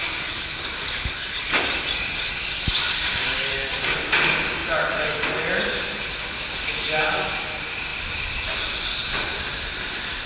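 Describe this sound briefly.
Electric 17.5-turn brushless short-course RC trucks racing on a dirt track: a steady high whine and hiss with a few sharp knocks, under indistinct talking.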